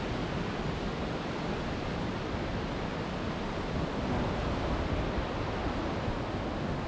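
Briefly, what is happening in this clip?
Fast mountain river rushing over boulders in white-water rapids: a loud, steady roar of water.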